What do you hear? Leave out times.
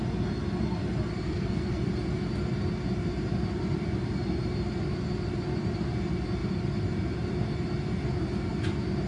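Cabin noise inside a Toyama Chitetsu city tram.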